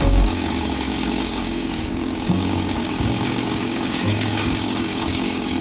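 Handheld pneumatic chipping tool rattling rapidly and steadily against the rusty corner of a steel deck junction box, knocking off rust and old paint.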